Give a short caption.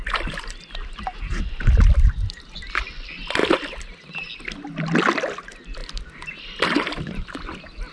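Kayak paddle blades dipping into calm lake water, with repeated splashes and drips from the strokes all through.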